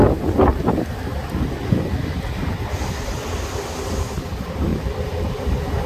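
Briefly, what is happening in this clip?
A Class 66 diesel locomotive runs past with its two-stroke V12 engine drumming low, hauling a rake of tank wagons amid heavy rail noise.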